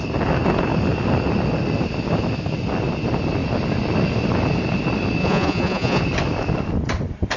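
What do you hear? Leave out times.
Jet aircraft turbine noise on a flight line.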